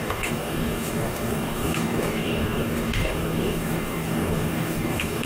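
Sharp clicks at a computer, roughly two a second, as listing photos are paged through, over a faint low steady hum.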